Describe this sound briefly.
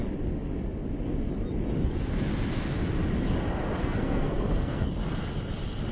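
Wind rushing over the microphone of a camera carried by a paraglider in flight: a steady, low buffeting noise.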